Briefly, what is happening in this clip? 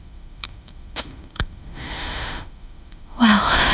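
A woman's close-up kissing sounds.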